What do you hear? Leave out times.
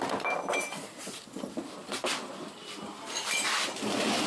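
Metal clanking and knocking of bicycle crank parts and hand tools during crankset removal.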